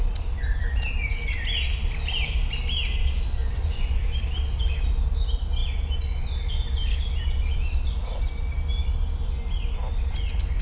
10:00 voices, crows, fluttering wings, other birds
Deutschland, 23 May 2020